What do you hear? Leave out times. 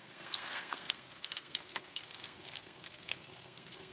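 Freshly lit tinder and small twigs catching, with faint, sparse crackles and ticks.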